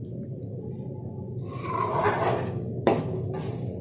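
Steel spoon stirring thick sambar in a metal kadhai: a scraping stretch of about a second midway, then a sharp clink of the spoon against the pan, over a steady low hum.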